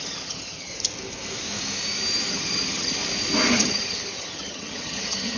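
Clear cellotape being pulled off its roll, with a louder stretch of tape noise a little past halfway and again near the end, over a steady hiss carrying a faint high whine that rises, holds and falls.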